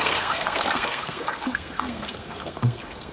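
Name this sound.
water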